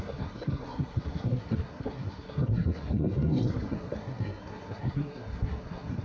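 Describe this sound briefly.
Moving road vehicle: a steady road rumble under irregular low wind buffeting on the microphone.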